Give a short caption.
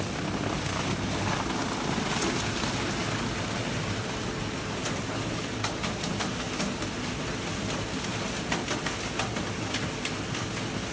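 Plastic-scrap dust remover machine running.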